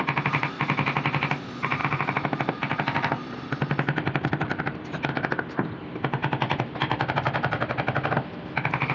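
Mallet rapidly tapping a wood-carving chisel into a carved wooden panel, in quick runs of about ten light blows a second. Each run lasts a second or so, with short pauses between runs.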